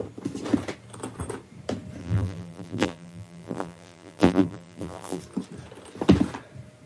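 Objects being rummaged through in a plastic storage tub, knocking and clattering against its sides, with a few sharper knocks and rattles in between.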